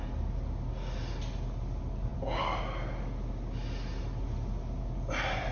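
A man breathing hard through repeated bodyweight barbell rows: three loud, forceful breaths about three seconds apart, with softer breaths between, paced to the pulls.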